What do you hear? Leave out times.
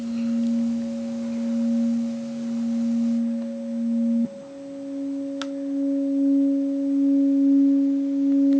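Ambient film-score drone of sustained pure tones.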